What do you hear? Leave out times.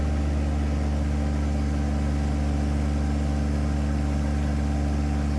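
Yanmar 3T68 three-cylinder diesel generator set running steadily at constant speed under the load of a drone battery charger.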